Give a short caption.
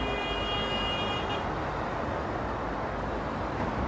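Road traffic noise: a steady rush of passing vehicles.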